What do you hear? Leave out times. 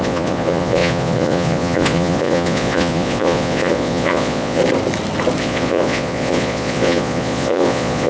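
Fried rice sizzling in a nonstick frying pan as it is tossed with chopsticks and a wooden spatula.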